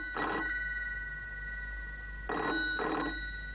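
Landline telephone ringing: two double rings about two and a half seconds apart, the bell tone lingering between them.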